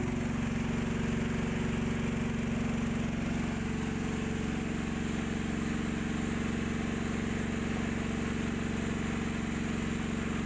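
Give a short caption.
SH15000EX 9 kVA silent petrol generator running steadily at an even speed while it powers a load of household appliances.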